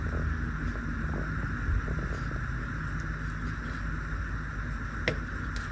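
A kitchen knife scoring raw abalone on a wooden cutting board: a few faint, short clicks and taps, the clearest a sharp click near the end, over a steady low hum.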